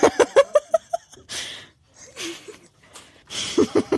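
A woman laughing hard in quick, pulsed ha-ha bursts, breaking off twice for loud breathy gasps before the laughter starts up again near the end.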